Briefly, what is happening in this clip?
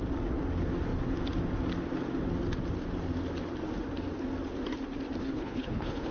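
Wind rushing over a bike-mounted action camera's microphone with the rolling noise of a gravel bike's tyres: a steady low rumble with a faint hum and scattered light ticks.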